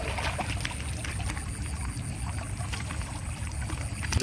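Fish being handled in a plastic bucket: a low rumble of handling noise with scattered light knocks, then a loud splash of water near the end.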